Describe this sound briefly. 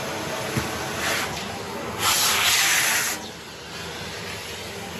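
Upright vacuum cleaner running through its hose and crevice tool, a steady suction hiss.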